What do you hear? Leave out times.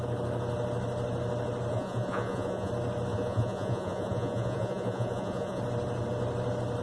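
Consul CWG12 top-load washing machine in its spin cycle: the motor and spinning basket make a steady hum with a constant mid-pitched whine.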